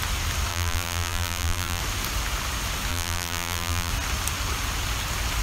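Steady rain falling: an even hiss with a low rumble underneath.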